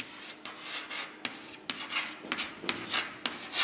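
Chalk writing on a chalkboard: a string of short, irregular scrapes and sharp taps as the letters are written stroke by stroke.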